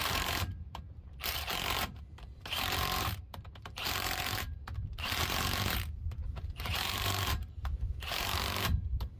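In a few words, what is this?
impact wrench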